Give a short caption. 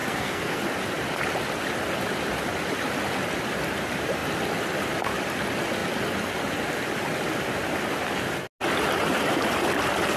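Steady rush of running water, like a stream, with two brief dropouts and a few faint knocks.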